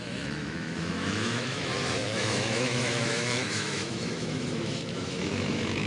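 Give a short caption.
Classic motocross bikes racing past one after another, their engines revving up and down as they accelerate and ease off through the turns, so the pitch keeps rising and falling.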